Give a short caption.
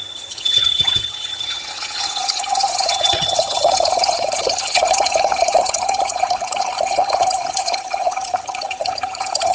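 Water trickling and splashing.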